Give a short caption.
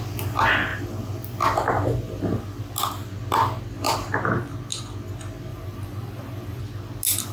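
Small plastic clicks and taps from a plastic model kit part being handled with a fine hobby tool.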